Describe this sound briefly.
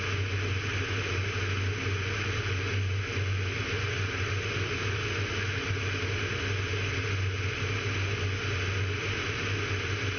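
Van's RV-9A light single-engine propeller plane in cruise flight: steady engine and propeller drone mixed with rushing airflow on the outside of the plane, unchanging throughout.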